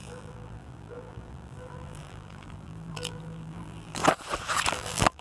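Handling noise from the camera being picked up and moved: loud rustling and crackling close to the microphone, starting about three and a half seconds in and lasting about a second, ending in a sharp knock.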